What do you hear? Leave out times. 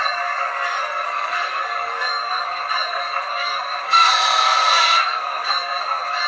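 HO scale Atlas ALP-45DP model locomotive running slowly along its track, giving a steady running sound with faint regular clicks.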